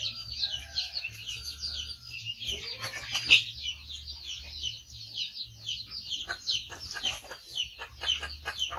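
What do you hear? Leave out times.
Many birds chirping in quick, overlapping high notes, with chickens among them, over a steady low hum.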